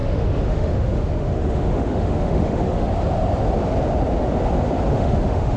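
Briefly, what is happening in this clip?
Wind rushing over the microphone of a bike-mounted camera on a fast downhill ride, mixed with tyre noise on asphalt.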